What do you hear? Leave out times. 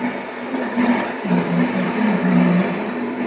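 Metal lathe running, its chuck spinning an aluminium workpiece. A low hum steps back and forth between two pitches over a steady mechanical noise.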